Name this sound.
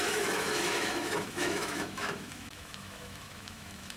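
baking tray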